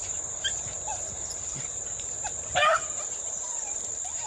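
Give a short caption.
A pack of beagles giving tongue on a rabbit's trail.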